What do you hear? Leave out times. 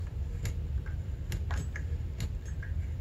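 Compression damping adjuster on a 2003 Honda CR85R fork leg clicking through its detents as it is turned in with a flat screwdriver toward the full-hard position.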